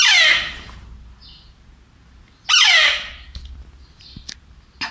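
Pet parakeet giving two harsh squawks about two and a half seconds apart, each falling in pitch. A few faint clicks follow the second squawk.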